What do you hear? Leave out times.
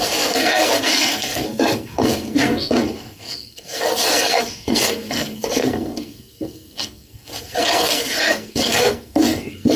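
Slotted wooden spatula stirring and scraping ground spices and anardana around a non-stick frying pan in a little oil, lightly roasting them.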